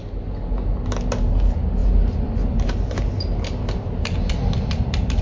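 Small precision screwdriver taking the screws out of a smartphone's plastic midframe cover: irregular small clicks and ticks of the bit turning in the screws and of screws being set down, over a low steady rumble.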